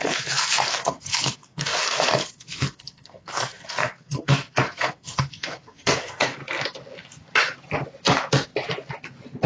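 A hockey card box being torn open and its wrapped card packs handled and stacked on a counter: irregular tearing, crinkling and rustling of card and wrapper, with a few sharper taps as packs are set down.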